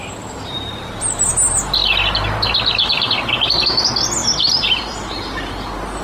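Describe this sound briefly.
European robin singing.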